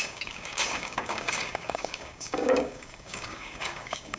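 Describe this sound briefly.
Irregular sharp clicks and taps of handling, from jigsaw puzzle pieces moved about on a school desk and the handheld camera being handled.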